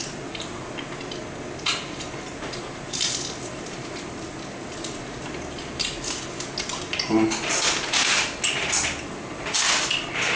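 Chewing on seasoned fried chicken, with a few crisp, crunchy bites coming in a cluster about two-thirds of the way in.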